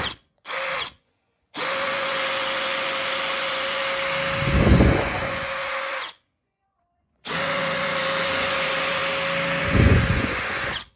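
Electric drill running at a steady speed, spinning a brake-caliper clamp nut held in its chuck against a polish-loaded rag to polish it. Two short bursts near the start, then two runs of about four seconds each.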